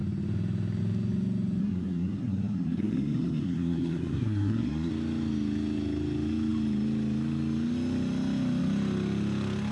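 Can-Am ATV engine running under throttle. The revs drop briefly about three and a half seconds in, pick back up, and then hold fairly steady.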